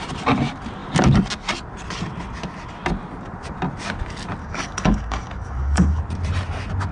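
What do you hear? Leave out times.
Hard plastic clicking and knocking as a motorcycle side panel is pulled and its clips pop free, a string of short clicks with several louder knocks, over a low steady rumble.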